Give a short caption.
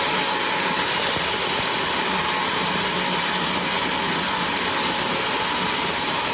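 Vertical band sawmill blade ripping lengthwise through a coconut log, a steady high hiss of sawing.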